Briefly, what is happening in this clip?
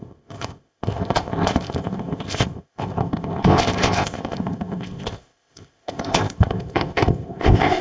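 Clear plastic and cardboard packaging of a trading card collection box being handled and pulled open.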